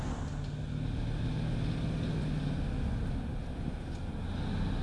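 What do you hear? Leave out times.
Inside a 1971 Crown Super Coach tandem-axle school bus cruising on a highway: the engine's steady low drone mixed with road and wind noise in the cabin.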